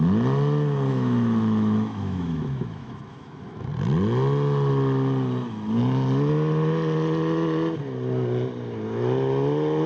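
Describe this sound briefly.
Lifted off-road ZAZ Zaporozhets revving hard in sand: the engine rises and falls in repeated bursts, eases off mid-way.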